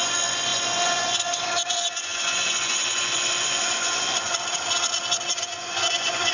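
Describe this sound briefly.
CNC wood router's 3.5 kW spindle carving wood: a steady whine over the hiss of the cutting bit, dipping briefly now and then as the tool moves through the cut.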